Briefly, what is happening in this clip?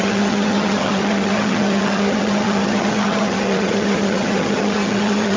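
Steady mechanical hum: a constant low drone with an even hiss over it, unchanging throughout.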